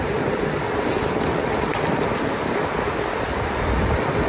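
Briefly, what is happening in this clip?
Steady rush of wind on the microphone and tyre noise on asphalt as an e-bike coasts fast downhill.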